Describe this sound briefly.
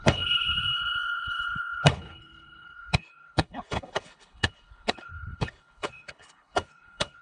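Repeated blows of a Cold Steel pole axe's carbon-steel hawk head into a Volkswagen car's sheet-metal body.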